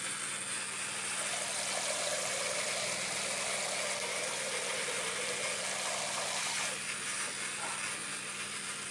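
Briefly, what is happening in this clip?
Jurgens XT 140 Dewhot 6-litre geyser running with water flowing through its hoses, a steady low hum throughout.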